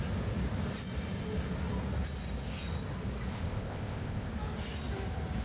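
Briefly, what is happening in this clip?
Loaded covered grain hopper cars rolling past on the rails, a loud steady rumble of wheels with several brief high-pitched wheel squeals.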